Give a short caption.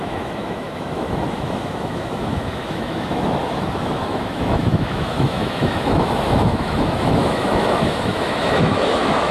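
Strong gusty wind buffeting the microphone over the steady whine and rumble of an Airbus A319 airliner's jet engines on final approach.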